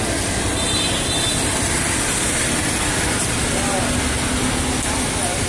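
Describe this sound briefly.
Steady low rumble of engine and road traffic noise.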